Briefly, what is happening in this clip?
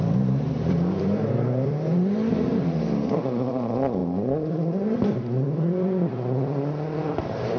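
Ford Focus WRC rally car's turbocharged four-cylinder engine revving hard, its note climbing and dropping again and again through gear changes and lifts as it comes through the stage.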